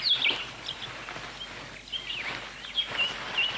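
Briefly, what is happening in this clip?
Birds calling: a fast trill repeated on one high note, with bursts of quick chirps.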